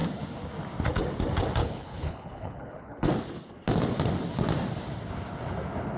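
Aerial firework shells bursting in quick succession, sharp bangs with echoing rumbles, in two dense clusters about half a second in and again around three and a half to four and a half seconds in.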